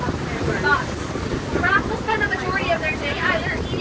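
Open-sided safari truck driving along a rough dirt track: steady engine and road noise with wind buffeting the microphone, and indistinct voices over it.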